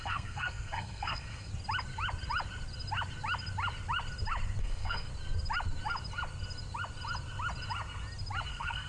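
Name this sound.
canine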